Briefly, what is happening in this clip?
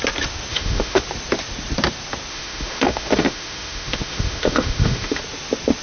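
Scattered clicks, scrapes and knocks of a screwdriver and hands working on a plastic car door trim panel as screws are turned out.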